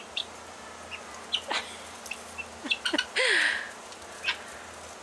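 Guinea fowl giving short, sharp clicking calls at irregular intervals. About three and a half seconds in comes a person's short, breathy laugh, the loudest sound here.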